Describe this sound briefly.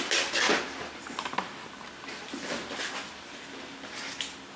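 Cardboard boxes being handled and shifted: a run of knocks and scuffs.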